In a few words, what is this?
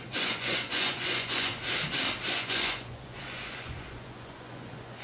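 breathing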